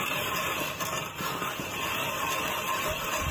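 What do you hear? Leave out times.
Motor-driven ice auger boring a hole through lake ice.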